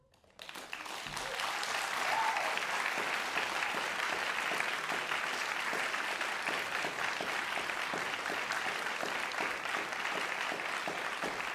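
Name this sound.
applause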